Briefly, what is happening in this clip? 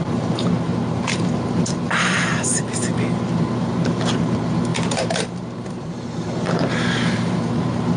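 Light clicks, knocks and short rustles of small objects and a cup being handled close to the microphone, over a steady low hum.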